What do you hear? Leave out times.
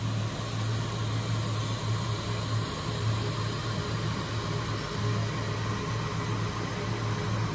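Steady low mechanical hum of a running machine, such as a fan or compressor.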